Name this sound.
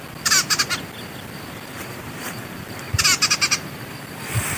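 animal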